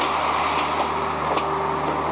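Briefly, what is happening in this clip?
Renfe multiple unit rolling slowly past at close range, its motor hum and running noise growing louder as it approaches.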